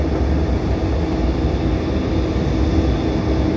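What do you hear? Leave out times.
Airbus A320-232's IAE V2500 engines running, heard inside the cabin as a steady drone with a steady mid-pitched hum and a faint high whine, growing slightly louder.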